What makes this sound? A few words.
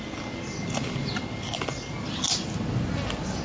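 dog chewing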